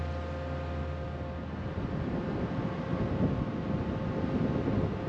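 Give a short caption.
Pilot boat's engines running with a steady low drone over rushing, splashing water from its wake.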